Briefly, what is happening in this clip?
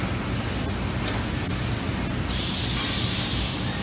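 A steady, loud background noise.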